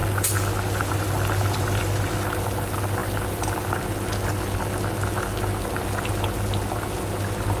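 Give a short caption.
Water at a rolling boil in a stainless steel pot of sliced green squash, bubbling and crackling steadily over a steady low hum.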